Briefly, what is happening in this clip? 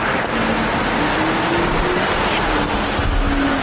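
Steady hiss of street traffic on a wet road.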